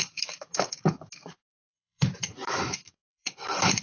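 Plastic wrap on a cardboard trading-card box being slit with a blade and pulled open, in several short scraping sounds about a second apart.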